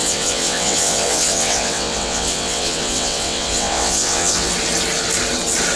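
Handheld shower head spraying water onto a small dog's wet fur in a bathtub: a steady hiss of running water with light splatters.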